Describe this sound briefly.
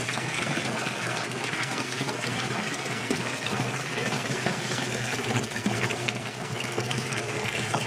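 Spring water pouring from a spout into a stone basin: a steady splashing stream.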